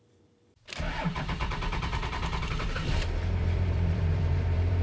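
1997 Dodge Ram's Cummins 5.9 L straight-six turbo-diesel being cranked by the starter, beginning about a second in. It catches after about two seconds of cranking without the throttle pedal and settles into a steady idle.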